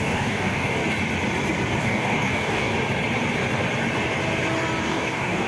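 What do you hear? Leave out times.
Indian Railways passenger train of LHB coaches passing through a station at speed.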